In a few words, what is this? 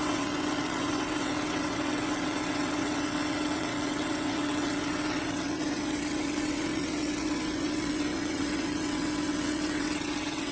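air compressor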